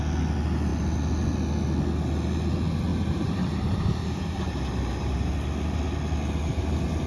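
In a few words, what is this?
tractor engine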